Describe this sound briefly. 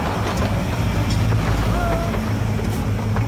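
A miniature railway train of locomotive and carriages running by, a steady low rumble with scattered clicks and rattles.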